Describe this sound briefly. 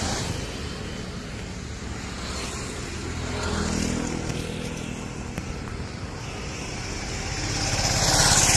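Road traffic of scooters, motorcycles and cars passing close by, their engines humming and swelling as each goes past.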